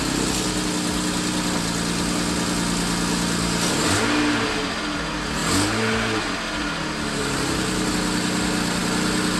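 BMW 135i E82's turbocharged straight-six idling just after start-up, given two brief blips of the throttle about three and a half and five and a half seconds in before settling back to idle. This is its first run after a new rocker cover gasket, and the owner says it is running like an absolute dream, the earlier misfire at tickover seemingly gone.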